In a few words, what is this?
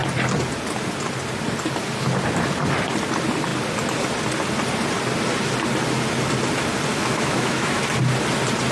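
hiss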